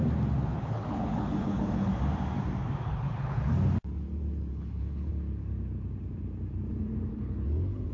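Car engines and exhausts rumbling as cars drive slowly past. The first is loud and full-sounding; it cuts off abruptly about three and a half seconds in, and a quieter engine rumble follows, swelling slightly now and then.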